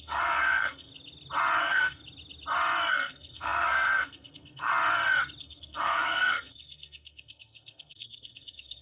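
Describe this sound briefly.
Crows cawing.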